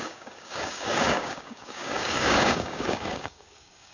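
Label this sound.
hay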